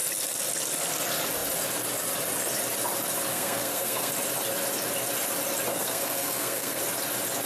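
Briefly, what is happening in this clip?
Water running into a Maytag Neptune front-loading washer through its detergent dispenser, a steady rushing hiss: the hot water and fabric softener fill of the quick service test cycle, with the inlet valve open.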